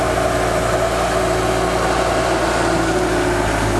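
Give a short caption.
Bobcat 873 skid steer loader's turbocharged diesel engine running at a steady speed as the machine drives and manoeuvres on gravel.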